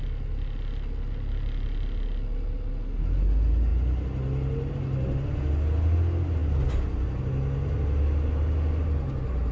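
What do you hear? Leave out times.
Trident 2 double-decker bus heard from the upper deck: the diesel engine idles.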